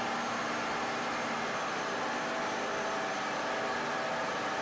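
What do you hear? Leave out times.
Volvo Penta D13 marine diesel engines, 13-litre inline sixes, running steadily, loud and close inside the engine room.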